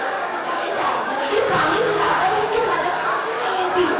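Several voices chattering over one another, with no single clear speaker.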